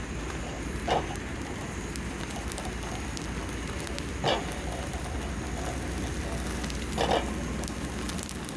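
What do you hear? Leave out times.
A thin dried piece of food toasting on a wire grill over a portable butane stove.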